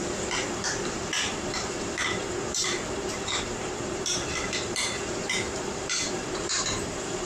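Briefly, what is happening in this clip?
A spoon knocking and scraping against a bowl and a cooking pot as yogurt and pickle masala are spooned into the pot and stirred in.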